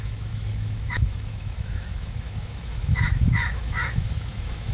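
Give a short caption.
A bird giving short calls again and again, about nine in loose clusters, over a low rumble with a few dull knocks.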